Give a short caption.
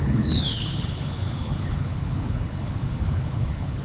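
Steady low rumble.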